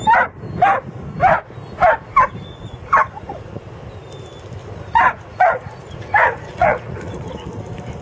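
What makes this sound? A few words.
dog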